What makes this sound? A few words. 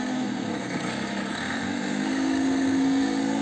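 diesel engine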